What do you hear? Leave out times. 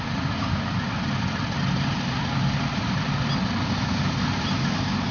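Pakistan Railways diesel-electric locomotive running as it hauls a passenger train slowly toward the listener, its engine hum growing steadily louder as it draws alongside.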